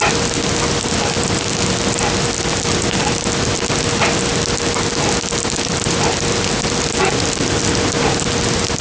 Sound effects > Objects / House appliances
crackling seeds
Seeds are popping / snapping / crackling, emittting their high-pitched clicks, just after they got roasted. In the background, the regular tic-tac of a wall clock. 2 x EM272 Micbooster mics, Tascam FR-AV2
click, crack, crackle, pop, roast, seeds, snap, snapping